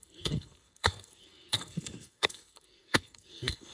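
Rock hammer (pick) chipping into stony ground around a buried rock: about seven sharp strikes in four seconds, unevenly spaced, some with a duller thud of earth.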